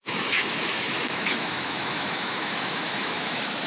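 Steady rush of a tall waterfall plunging into a pool, cutting in abruptly after a moment of silence.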